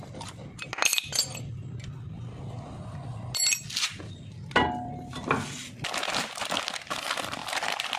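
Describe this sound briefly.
Metal clicks and clinks of a screw-type G-clamp being wound in against a brake caliper to push its piston back, over a low steady hum.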